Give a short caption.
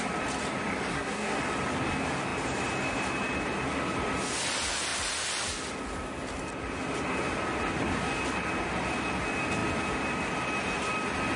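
Loud, steady din of a tanker's engine-room machinery running.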